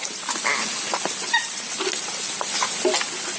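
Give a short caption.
A flock of white domestic geese feeding from a metal pot of wet mash, giving several short honking calls.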